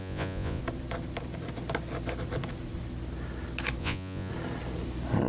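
Small screwdriver scraping and picking thick, tar-like grime out of a radio-control truck's differential case, a run of light irregular scratches and clicks with two sharper clicks about three and a half seconds in, over a faint steady hum. A voice starts near the end.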